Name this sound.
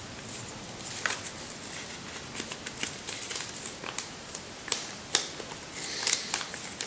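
paper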